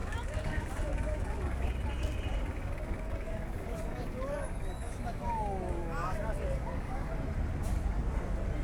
Kebena, Addis Ababa, Éthiopie - sedistkilo's weyelas
weyela is how's called the bus crier. he announces the stops and destination of the blue and white mini vans.
sedistkilo = the 6th kilometer from piazza.
Addis Ababa, Ethiopia, 28 October 2011, 19:41